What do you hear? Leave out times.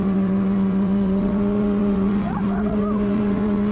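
Can-Am Maverick X3 Turbo's turbocharged three-cylinder engine running at steady high revs under load, heard from inside the cab.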